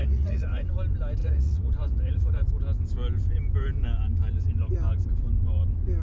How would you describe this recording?
Rudi Franke Herold and Stefan Reuss take us on a guided tour through Weetfeld after our interview recording in the Old School. It’s an icy wind outside, and we decide to go by car together. Marcos da Costa Melo of FUgE (Forum for the Environment and Equitable Development) who had listened quietly to our recording joins us. Our tour traces the borders of former building plans and current developments. The Lanfermannweg was the Northern border of the former development plans leading right up to the Old School of the village, which we just left… once the sounds of a local forge would be heard around here… Nach unserem Gespräch in der Alten Schule, nehmen uns Rudi Franke Herold und Stefan Reuss mit auf eine Führung vor Ort. Es ist ein eisiger Wind draussen, und wir entschliessen uns, die Tour mit dem Auto zu machen. Marcos da Costa Melo (Geschäftsführer von FUgE), der unseren Tonaufnahmen schweigend lauschte, ist nun auch dabei.